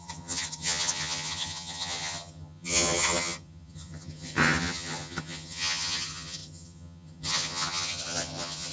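Clear plastic bag of sugar crinkling and rustling as a steel spoon digs into it and scoops the sugar out, with louder crackles about two and a half seconds in and again about four seconds in.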